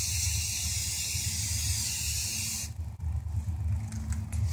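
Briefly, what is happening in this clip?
Aerosol spray-paint can hissing.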